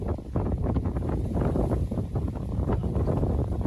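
Wind buffeting the phone's microphone: a loud, low rumble that keeps rising and falling in gusts.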